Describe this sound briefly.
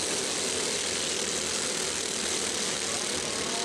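A pack of racing go-kart engines running together at speed, a steady, loud drone with no breaks.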